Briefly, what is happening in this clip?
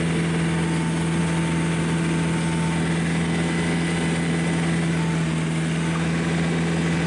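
John Deere 110 tractor loader backhoe's diesel engine running steadily at raised revs while it drives the hydraulics for the backhoe boom, which swings and lowers.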